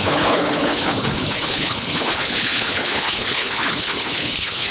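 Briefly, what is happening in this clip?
Continuous loud mechanical rumble and clatter with hiss, without a break.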